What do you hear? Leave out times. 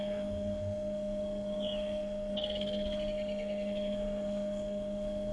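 A steady hum of constant tones.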